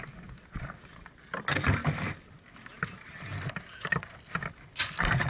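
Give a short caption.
Rustling and knocking from an RC plane's onboard camera and airframe as the plane is pulled down out of a tree and drops into dry leaves, in irregular bursts with quiet gaps between.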